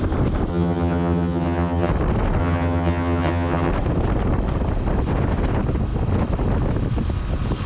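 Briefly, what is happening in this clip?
Steady engine and road noise of a moving motor vehicle, with wind buffeting the microphone as a heavy low rumble.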